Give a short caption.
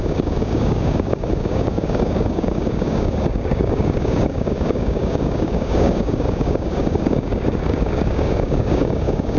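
Honda CTX1300 V4 motorcycle pulling away and accelerating.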